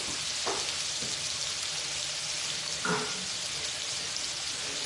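Steaks and salmon fillets sizzling in melted butter on a stovetop griddle: a steady crackling hiss. A brief, slightly louder sound comes about two and a half seconds in.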